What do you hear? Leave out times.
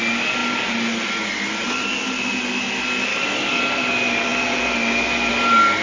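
Upright bagless vacuum cleaner running continuously as it is pushed back and forth over carpet.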